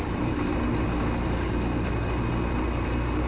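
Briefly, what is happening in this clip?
Lanz Bulldog D6516's single-cylinder two-stroke engine running under load with a steady, even beat while driving a flail mulcher.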